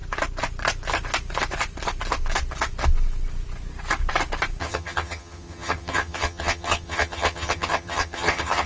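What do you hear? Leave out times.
A deck of tarot cards being shuffled by hand.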